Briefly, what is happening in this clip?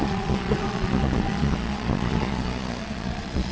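Autograss racing cars' engines running hard on a dirt track, the note rising and falling as they lap.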